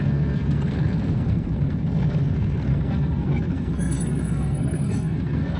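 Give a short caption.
Hunslet narrow-gauge diesel locomotive's engine running steadily as the train travels along the line, heard from the cab.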